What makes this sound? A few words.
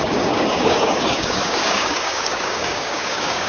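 ocean waves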